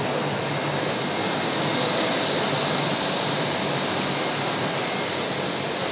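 Steady, even hiss of cabin noise inside a Bukit Panjang LRT C801B car, with a faint high whine that grows slightly about one and a half seconds in.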